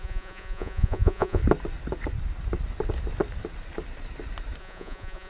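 Mountain bike rolling over a rough dirt and stone track: irregular knocks and rattles from the bike and its tyres hitting stones, busiest about one to one and a half seconds in, over a steady low wind rumble on the microphone.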